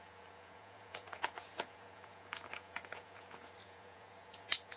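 Light clicks and taps of 3D-printed plastic compressor casing parts being handled and pressed together, in a few scattered clusters over a faint steady hum.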